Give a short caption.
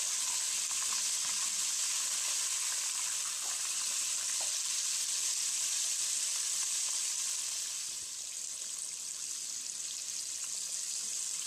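Buttermilk-marinated fish deep-frying in hot oil: a steady sizzle with occasional pops.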